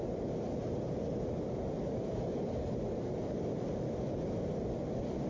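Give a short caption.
Whitewater river rapid and its standing wave rushing loudly and steadily, a deep, dense rush of water.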